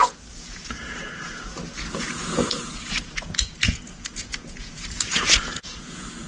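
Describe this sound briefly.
Scattered clicks, taps and a short clatter of small plastic and metal RC parts being handled: the bearings, gears and axle of an RC crawler's portal gearbox being moved from a plastic portal into an aluminum portal housing.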